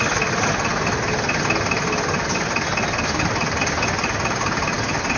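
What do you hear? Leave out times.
Loud, steady engine-like running noise with a fast, even rattle running through it.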